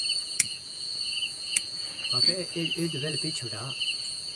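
Crickets chirping steadily, with two sharp clicks of a plastic lighter being struck, about half a second and just under two seconds in. A low voice murmurs in the second half.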